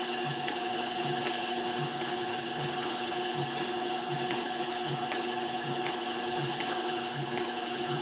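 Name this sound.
sewing machine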